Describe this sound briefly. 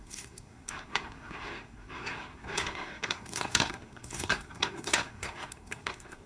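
Mini neodymium magnet balls clicking and snapping against each other as a cluster is pulled apart by hand and laid out as a chain.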